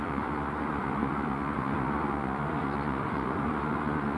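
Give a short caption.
Airbus A330 airliner's jet engines running steadily as it taxis, a continuous even noise with no spool-up.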